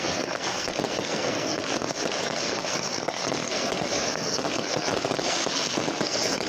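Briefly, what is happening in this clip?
Aerial fireworks bursting in a dense, continuous barrage of pops and crackles, with many sharp bangs throughout.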